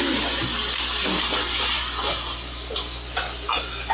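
A congregation getting to its feet from padded chairs: scattered shuffling, light knocks and a few short squeaks over a steady low room hum.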